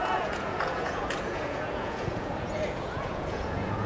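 Football-stadium ambience from a sparse crowd: a steady low murmur with faint distant shouts, and a couple of short sharp knocks about a second in.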